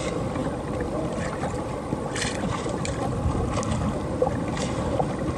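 Small waves lapping against a kayak hull, with a few short splashes.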